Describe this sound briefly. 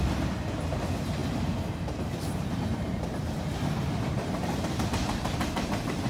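Double-stack intermodal freight train's container-loaded well cars rolling past: a steady rumble and clatter of steel wheels on the rails.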